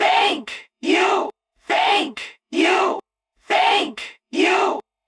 Speech > Conversation / Crowd
Thank you Crowd Chant
A crowd chanting "Thank you" three times. My voice recorded with a Shure M58 and processed in Logic Pro.
Chanting, Crowd, Thankyou